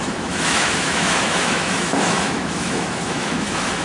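Fabric carry bag rustling and sliding as it is pulled off a folded travel cot, with a single sharp knock a little past one and a half seconds in.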